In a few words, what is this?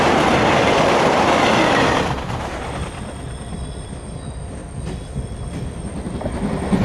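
train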